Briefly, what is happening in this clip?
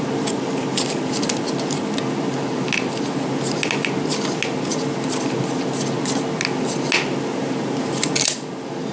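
Irregular small metallic clicks and ticks of a micro Phillips screwdriver working tiny screws out of an iPhone 4's metal frame.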